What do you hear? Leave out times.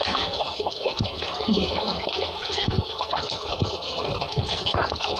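Thick onion-tomato gravy simmering in a metal kadhai, bubbling and popping softly, with a few sharp knocks of the steel ladle against the pan.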